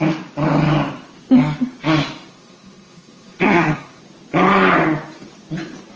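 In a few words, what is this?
dog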